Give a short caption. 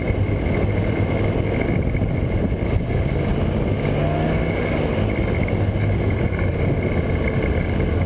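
Small aircraft engine and propeller of a powered parachute running steadily, with wind rushing past the microphone.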